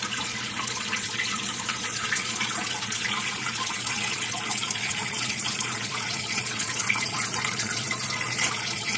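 Indoor polished-stone sculpture water fountain, water steadily trickling and splashing down inside its carved cavity, with a low steady hum underneath. It cuts off suddenly near the end.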